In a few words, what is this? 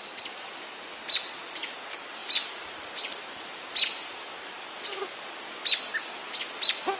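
robin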